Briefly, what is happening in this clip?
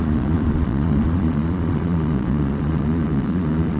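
1979 Deutz D130-06 tractor's air-cooled six-cylinder diesel running steadily at low speed as the tractor drives slowly in circles.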